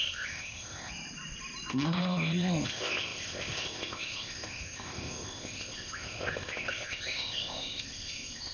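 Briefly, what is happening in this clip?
Riverside forest wildlife at dawn: many short bird chirps and insect calls.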